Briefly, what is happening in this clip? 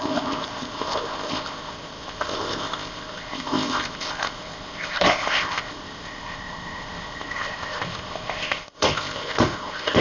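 Stream water trickling and splashing.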